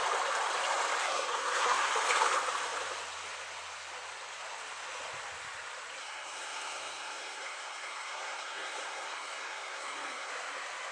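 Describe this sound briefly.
Steady rushing noise of Airbus A320-family airliners' jet engines mixed with wind noise.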